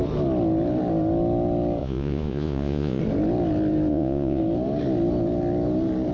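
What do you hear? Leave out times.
Small 110cc-class pit bike's single-cylinder four-stroke engine at race pace, heard from on board: its pitch climbs, drops back and climbs again over and over as the rider works the throttle and gears.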